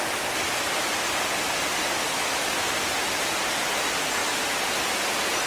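A steady, even rushing hiss of forest background, with no distinct events.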